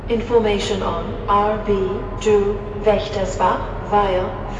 Actually the recorded platform also last week was 18. While on the 20th of march an anouncement is to be heard that the train to Bruessels does not leave, there is nothing today. The train is still in the schedule, but it is not anounced anymore. Just silence. What is to be heard are the anouncements for regional trains, in this case to Wächtersbach. The microphone walks through a tunnel to a different platform (11).